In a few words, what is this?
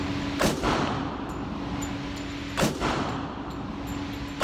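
pistol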